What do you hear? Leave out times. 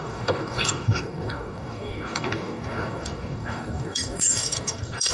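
Steel wrenches clinking against metal in an engine bay: a few light ticks.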